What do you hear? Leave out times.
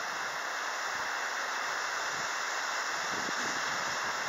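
Steady outdoor background noise, an even hiss with no distinct events, growing slightly louder.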